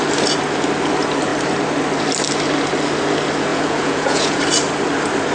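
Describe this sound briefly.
Banana and wheat-flour batter frying in hot oil in the wells of a multi-well pan, a steady sizzle with a few brief crackles as spoonfuls drop in.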